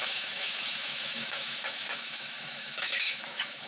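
Boiled mushrooms sizzling as they fry in oil and ghee in a metal wok, a steady hiss, while a spatula stirs and scrapes against the pan with scattered clicks. A louder burst of scraping comes a little after two and a half seconds in.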